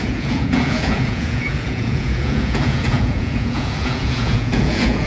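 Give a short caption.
Freight wagons loaded with tank containers rolling past as the train pulls out, the wheels clattering steadily over the rail joints.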